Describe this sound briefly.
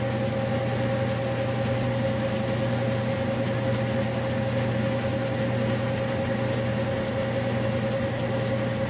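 Clausing metal lathe running steadily with a constant motor and spindle hum while a tool turns brass bar stock.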